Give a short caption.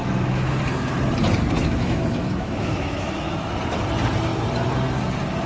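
Heavy diesel truck engine running.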